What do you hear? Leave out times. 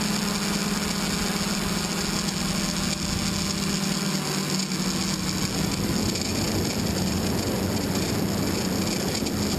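RC model airplane's engine and propeller droning as heard from a camera on board the plane, the pitch stepping up and down several times with throttle changes, over steady wind rush.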